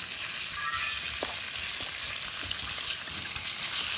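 Thin slices of pork belly sizzling in hot canola oil in a wok, stirred with a wooden spatula that knocks against the pan a few times. The pork is being par-fried only briefly, just until barely cooked, before it is taken out.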